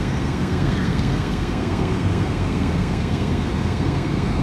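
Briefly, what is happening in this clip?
Hitachi Class 802 bi-mode train standing at the platform with its underfloor diesel engines running: a steady low hum.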